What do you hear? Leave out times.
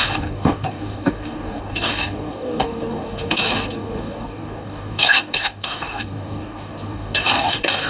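A metal serving spoon clinking and scraping against a metal pot and baking pan as cream sauce is scooped up and spooned over sliced potatoes.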